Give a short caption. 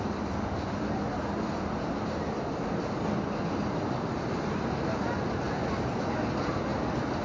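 Steady, loud mechanical rumble of tea-factory processing machinery running, with a low hum underneath.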